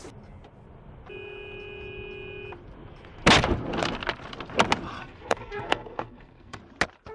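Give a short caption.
A censor bleep.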